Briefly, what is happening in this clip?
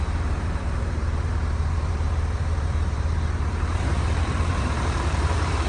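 2002 Freightliner FL70 rollback truck's Cummins diesel engine idling steadily with a deep, even hum.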